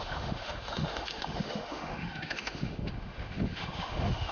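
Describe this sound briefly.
Wind buffeting the microphone in uneven gusts over outdoor water noise.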